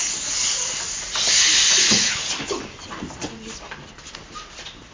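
Two long shushes, "shhh!", as people hush one another, the second right after the first. They are followed by a few faint small knocks and rustles.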